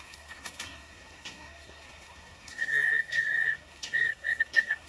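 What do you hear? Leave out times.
Steady rush of a shallow river running over pebbles, broken by a short gap.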